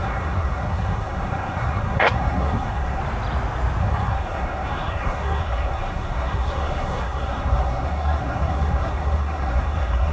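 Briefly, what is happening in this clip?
Low, steady rumble of a distant CSX intermodal freight train's diesel locomotives.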